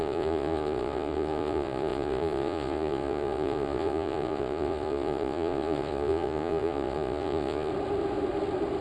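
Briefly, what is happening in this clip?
Steady mechanical hum: an unchanging drone with a constant low tone and a fainter overtone above it.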